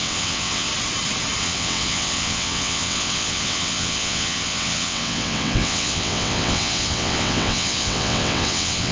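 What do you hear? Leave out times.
A 3-8mm automatic wire mesh welding machine running.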